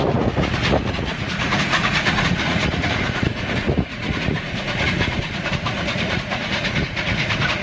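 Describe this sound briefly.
Air-smoothed Southern Railway Bulleted Pacific steam locomotive passing with a fast, even exhaust beat, hauling a train of goods wagons whose wheels clatter over the rail joints.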